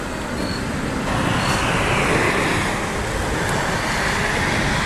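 A vehicle passing by: a broad rushing noise that swells about a second in and slowly fades.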